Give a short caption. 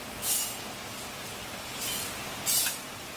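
Steady rain falling on foliage.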